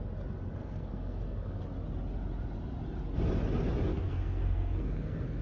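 A truck's diesel engine idling steadily, with a short, louder burst of noise about three seconds in.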